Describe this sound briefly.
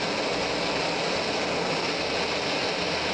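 Handheld gas cartridge blowtorch burning steadily with a continuous rushing hiss, its flame heating a crimped copper cable lug so that solder melts into it.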